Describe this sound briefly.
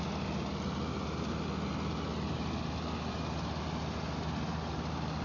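Mahindra Arjun Novo 605 DI tractor's diesel engine running steadily under load, driving a tractor-mounted combine harvester's threshing machinery during the paddy harvest.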